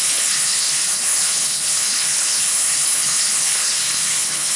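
Aerosol can of 3M Hi-Strength 90 spray contact adhesive spraying in one long, steady hiss that stops abruptly at the end.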